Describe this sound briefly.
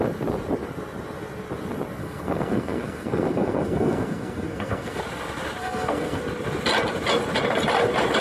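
Priestman Bogmaster tracked excavator's diesel engine running steadily as it digs, with bursts of knocks and clanks from the bucket and boom at intervals.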